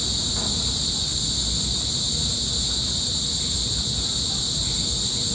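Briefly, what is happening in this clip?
Steady chorus of insects, a continuous high-pitched trill with no break, over a faint low rumble.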